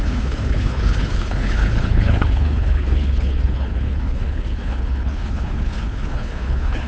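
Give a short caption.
Street traffic heard while walking: cars and a pickup passing over a steady low rumble.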